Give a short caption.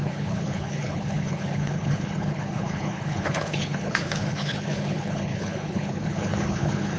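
A steady low hum throughout, with a few light clicks and taps of a knife and hands on a plastic cutting board as a soft microwaved eggplant is cut open and moved.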